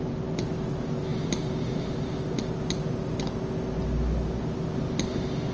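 Computer mouse clicking: about eight sharp, irregularly spaced clicks over a faint steady hum.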